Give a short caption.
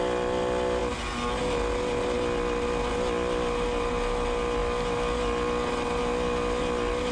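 Tomos XL 45 moped's 49 cc two-stroke engine with a Tecno Bullet exhaust, running at a steady cruising speed on the road.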